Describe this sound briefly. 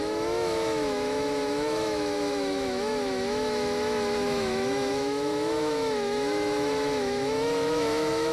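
Brushless motors and propellers of a Lumenier 250 racing quadcopter whining loudly, picked up by the camera on the quad itself. The pitch rises and falls continually with throttle as it flies.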